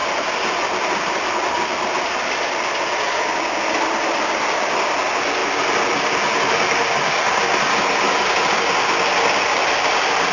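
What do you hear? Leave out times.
HO scale model train, EMD F7 A+B diesel locomotives pulling a string of boxcars, running on the track.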